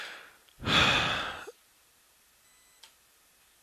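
A man's long breath out near the microphone, a sigh lasting about a second, starting about a second in.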